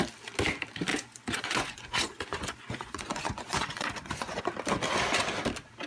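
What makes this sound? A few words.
bubble wrap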